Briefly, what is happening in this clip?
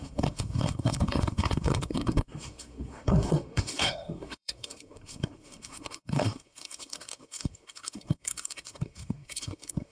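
Knife and spoon work on a raw pumpkin over a plastic cutting board: scattered scrapes and cuts with a few sharp knocks in the first part, a quiet spell.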